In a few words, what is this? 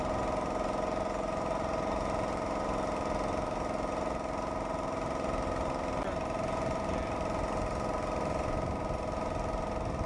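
engine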